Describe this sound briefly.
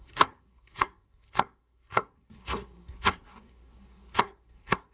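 Kitchen knife slicing garlic and green onion on a wooden cutting board.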